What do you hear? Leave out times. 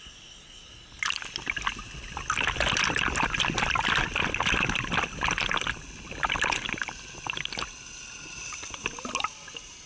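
Air bubbles from a scuba diver's regulator exhaust crackling past the camera underwater as he breathes out on descent, in three long bursts with quieter inhalation gaps between.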